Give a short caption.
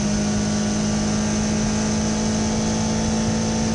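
Ariel Atom engine under hard acceleration from the open cockpit, climbing out of a corner and up a straight. The note rises steadily, drops sharply at two quick upshifts, holds at high revs.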